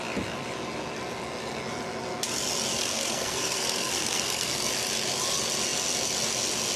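Electric toothbrushes buzzing against teeth as two people brush, over the steady whir of a bathroom exhaust fan. About two seconds in, the sound suddenly turns brighter and hissier and stays that way.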